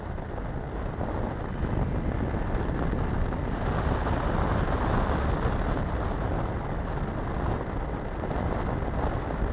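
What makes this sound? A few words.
model airplane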